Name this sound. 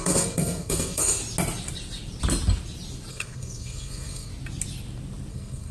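hammer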